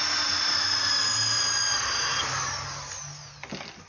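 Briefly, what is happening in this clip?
Electric drill running at high speed into pallet-wood slats.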